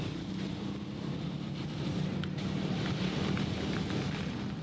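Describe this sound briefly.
Suzuki RM-Z450 motocross bike's single-cylinder four-stroke engine running steadily.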